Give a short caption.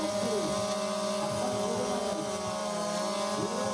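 A scooter engine held at high, steady revs while the rear tyre spins against the tarmac in a burnout.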